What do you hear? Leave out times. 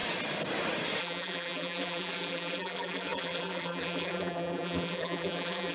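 CSX coal train led by GE diesel locomotives (a C40-8W and an ES40DC) passing over a steel girder bridge.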